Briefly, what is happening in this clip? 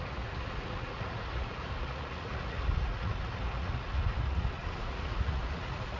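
Wind buffeting the microphone over a steady rush of open-water noise.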